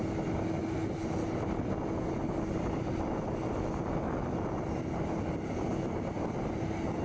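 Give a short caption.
Krone BiG X 1100 self-propelled forage harvester running under load as it chops maize and blows it into a truck alongside: a loud, steady mechanical drone from its V12 engine and chopping drum.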